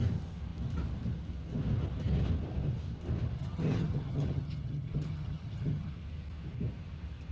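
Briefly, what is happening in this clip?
Train passing close by.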